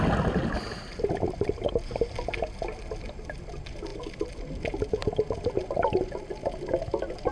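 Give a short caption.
Scuba diver's exhaust bubbles heard underwater.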